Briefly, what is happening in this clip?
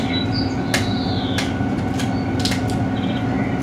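Birds chirping and singing over a steady low hum, with a dozen or so sharp clicks and cracks as crab leg shells are snipped open with scissors.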